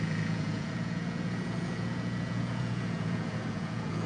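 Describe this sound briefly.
Engine of a small 4x4 off-roader running steadily at low revs in the mud, an even hum that barely changes in pitch.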